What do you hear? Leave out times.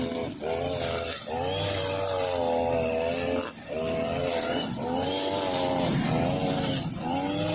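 Husqvarna 542RBS backpack brush cutter's two-stroke engine running at high speed, its pitch rising and falling as the throttle is worked, with a few brief drops. The nylon trimmer line hisses as it whips through the grass.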